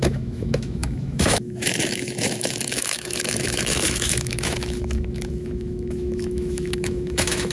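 Rustling and crinkling handling noise as boxed goods are picked up and the phone is handled, with scattered clicks and two sharp knocks, one under one and a half seconds in and one near the end. A faint steady hum sits underneath.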